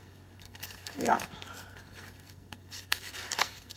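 Light paper rustling and a few sharp clicks, most of them near the end, from handling a glue stick and the pages of a magazine-collage glue book.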